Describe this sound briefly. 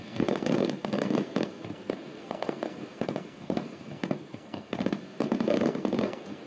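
Aerial fireworks display: a rapid run of sharp bangs from shells launching and bursting one after another.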